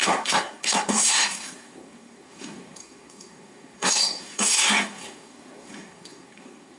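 Chef's knife chopping green onion on a wooden cutting board, quick knocks about four a second that stop about half a second in, followed by the blade scraping the slices across the board. A few seconds later there are two more scrapes as the knife pushes the sliced onion off into a ceramic dish.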